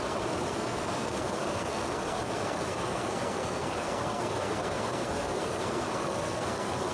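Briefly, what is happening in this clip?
Creek water rushing down a small cascade between rocks and churning into a pool: a steady, unbroken rush.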